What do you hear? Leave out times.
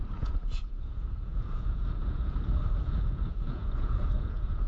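Wind buffeting an action camera's microphone over rough sea, with waves washing around a stand-up paddleboard.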